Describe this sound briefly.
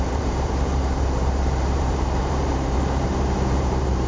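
Cessna 172SP's four-cylinder Lycoming engine and propeller running steadily, heard inside the cockpit as a loud, deep drone.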